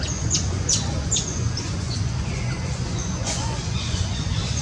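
Short, high-pitched animal squeaks: about four quick ones in the first second and a half, then one more a couple of seconds later, over a steady low rumble.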